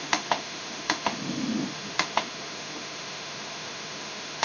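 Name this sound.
push button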